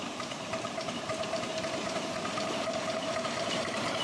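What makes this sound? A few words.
steam locomotive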